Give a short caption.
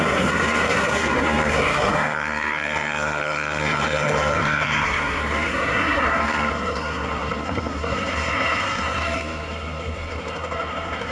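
Small crop-spraying helicopter making low passes: its rotor and engine drone fades as it flies off across the field and grows louder again as it comes back, the pitch sliding as it goes by.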